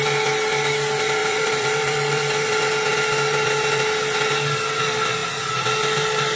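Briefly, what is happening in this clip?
Four-axis CNC wood lathe cutting a spinning wooden spindle: a steady high-pitched motor whine at several pitches over the continuous hiss of wood being cut.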